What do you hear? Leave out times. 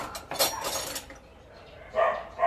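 A dog barking several times in short, separate bursts.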